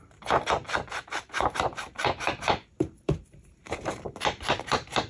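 Ink blending tool tapping ink onto the torn edges of a paper sheet: quick dabs, about five a second, in two runs with a pause of about a second between.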